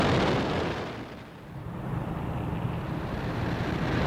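Falcon 9 launch rumble from its first-stage Merlin engines fading away over the first second or so to near silence, followed by a faint low rumble.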